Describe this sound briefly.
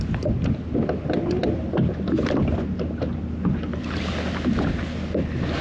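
Spinning reel and rod during the fight with a hooked spotted bass.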